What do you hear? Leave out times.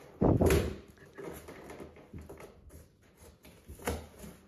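Cardboard refrigerator carton being pried and torn open along its stapled side seam: rustling and ripping cardboard broken by about five loud, sharp cracks and knocks as the panel is pulled off the staples.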